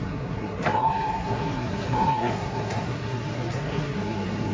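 Two-note chime, high then lower, sounding twice about a second apart from the onboard speakers of an MTR M-Train, over the steady hum of the train. A click comes just before the first chime.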